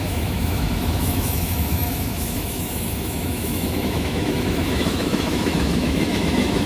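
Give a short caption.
Union Pacific manifest freight train rolling steadily past: a continuous rumble of boxcars, autoracks and tank cars, with wheels clacking over the rails.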